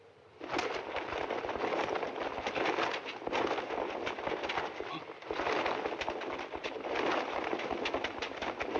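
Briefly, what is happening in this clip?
Swords clashing in a film fight.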